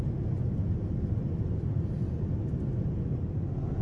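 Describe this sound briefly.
Steady, deep cabin noise of a Boeing 787-10 airliner in flight, heard from inside the economy cabin.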